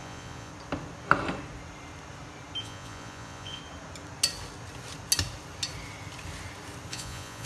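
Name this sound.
chopsticks on pot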